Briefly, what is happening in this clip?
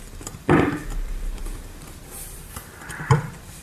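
Hands working soft polymer clay on a ceramic tile: mostly quiet.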